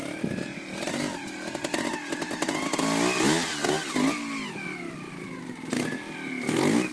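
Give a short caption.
Trials motorcycle engine revving in quick blips, its pitch rising and falling again and again as the bike is worked over boulders, with scattered sharp knocks and clatter.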